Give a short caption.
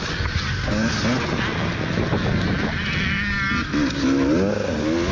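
2017 KTM 150 XC-W single-cylinder two-stroke dirt bike engine, heard from on the bike, revving up and down over and over as the throttle is worked through the track's jumps and turns.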